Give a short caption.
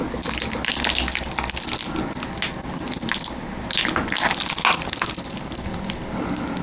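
A clear plastic lid peeled off an aluminium foil tray, with a few scattered clicks.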